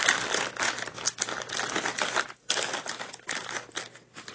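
Clear plastic zip-lock bags crinkling as they are picked up and shifted by hand, in uneven bursts with two brief pauses.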